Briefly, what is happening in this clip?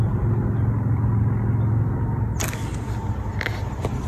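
Steady low mechanical rumble with a hum, like a running motor or distant traffic.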